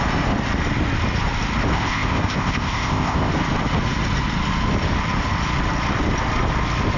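Steady, loud rush of a vehicle on the move, engine and wind noise blended into one even roar, cut in and out abruptly.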